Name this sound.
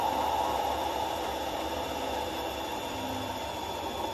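lathe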